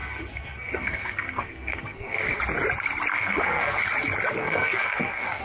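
Pool water splashing and sloshing irregularly as a swimmer pulls arm strokes close by, over a steady high-pitched hum.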